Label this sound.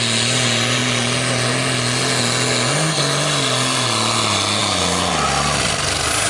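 tractor engine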